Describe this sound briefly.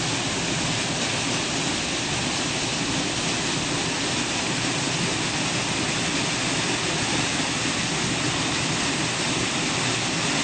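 A small waterfall on the Pemigewasset River pouring into the Basin's granite pothole pool: a steady, even rush of falling water.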